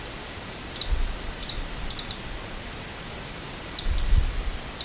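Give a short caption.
Scattered clicks of a computer mouse, single or in quick runs, as vertices are picked and dragged.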